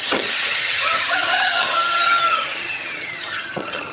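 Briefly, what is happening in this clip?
Workshop tool noise.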